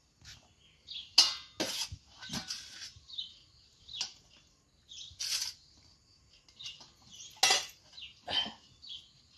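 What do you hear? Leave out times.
Steel ladle scraping and clinking against a steel bowl in short, irregular strokes, with water sloshing, as boiled flat bean pods are scooped out of their cooking water.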